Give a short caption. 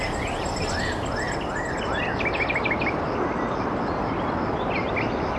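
Birds chirping and calling in many short, quick notes over a steady background hiss of outdoor ambience.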